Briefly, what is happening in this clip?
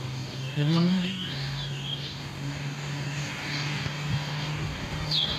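Waterside ambience.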